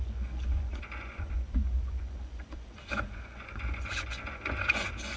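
Water splashing and rushing against the hull of an Enterprise sailing dinghy under way, with wind rumbling on the microphone. The splashing grows louder about halfway through, with a few sharp clicks near the end.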